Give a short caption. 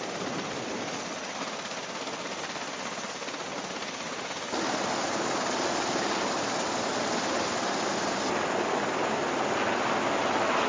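Helicopter noise: a steady rotor and engine wash.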